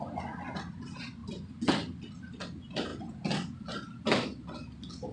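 Bare feet stepping and landing on a training mat during a quick in-and-out footwork drill: irregular soft slaps, about one or two a second.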